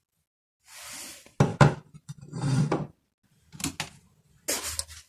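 Metal tools being handled on a wooden workbench: a short scrape, then sharp clacks and knocks in a few brief clusters. The loudest clacks come about two seconds in.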